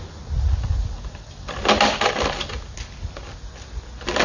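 Trimmer line being pulled off its coil and gathered by hand: soft rustles and clicks, with one sharp click about two seconds in.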